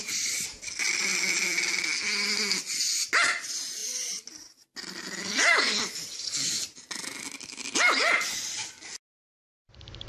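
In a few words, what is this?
dog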